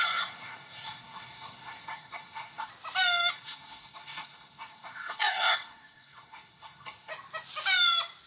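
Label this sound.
chicken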